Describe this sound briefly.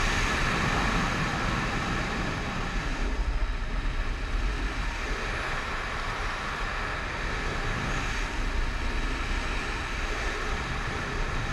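Wind rushing over a helmet-mounted action camera's microphone as a skydiver descends under an open parachute canopy.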